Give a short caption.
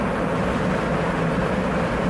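Sapporo Municipal Subway Tozai Line 8000-series rubber-tyred train running through the tunnel, heard from inside the car: a steady rumble with a motor whine that rises slowly in pitch as the train gathers speed.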